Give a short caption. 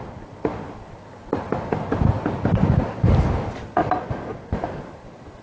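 A knife cutting a baked namoura (semolina cake) in a baking pan: irregular clicks and taps of the blade against the pan and through the crust.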